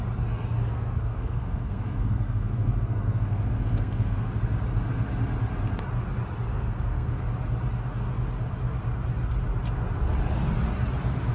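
Road noise heard from inside a moving car's cabin: a steady low rumble of engine and tyres.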